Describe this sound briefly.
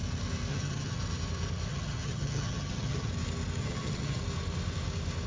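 Engine-driven welding machine running steadily under load.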